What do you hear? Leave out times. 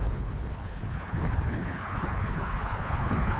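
Wind rumbling on the microphone of a camera moving along a street.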